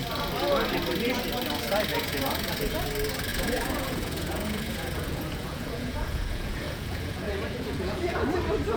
Soundscapes > Urban
250609 11h02 Albi Rue du Castelviel to Cathedral - Walkthough OKM1
Subject : Walking from the Castelviel street towards the Cathedral. Date YMD : 2025 06 09 (Monday) 11h02 Location : Pratgraussal Albi 81000 Tarn Occitanie France. Outdoors Hardware : Tascam FR-AV2, Soundman OKM1 Binaural in ear microphones. Weather : Clear sky 24°c ish, little to no wind. Processing : Trimmed in Audacity. Probably a 40hz 12db per octave HPF applied. (Check metadata) Notes : That day, there was a triathlon going on.
2025, 81000, Albi, bicycle, Binaural, City, FPV, France, FR-AV2, In-ear-microphones, ITD, june, monday, motorbike, Occitanie, OKM, OKM-1, OKM1, Outdoor, people, Soundman, Tarn, Tascam, walk, walking, walkthough, walk-through